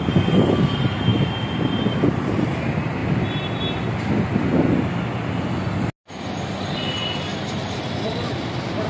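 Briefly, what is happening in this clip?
Steady road traffic noise from a busy city street, with a few short high tones like horn toots.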